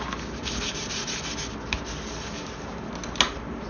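Hand rubbing over paper glued onto a cardboard cover, pressing it flat so it sticks down, a steady dry rubbing sound. A single sharp tap about three and a half seconds in.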